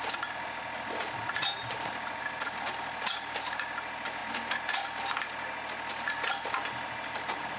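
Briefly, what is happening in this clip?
Nordmeyer Geotool GTB-2000 cable percussive drilling rig running, a steady whine from its power unit and hydraulics.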